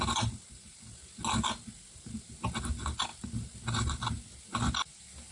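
Kitchen knife cutting prunes on a glass cutting board: a series of irregular taps and scrapes of the blade on the glass, the sharpest click near the end.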